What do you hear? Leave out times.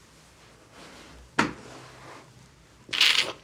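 A man sobbing quietly: three sharp, catching breaths.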